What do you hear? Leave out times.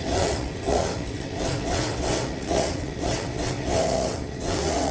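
Small two-stroke brushcutter engine, mounted on a bicycle with its drive shaft pressed against the rear tyre as a friction drive, running while being tested for slip. The throttle is worked up and down.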